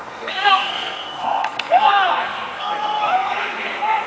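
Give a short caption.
Football players shouting short calls to each other across the pitch, several in a row.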